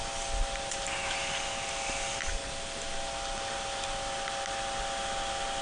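Light, sparse clicks and a low knock about half a second in, from small items being handled on a soldering bench, over a steady electrical hum of several tones.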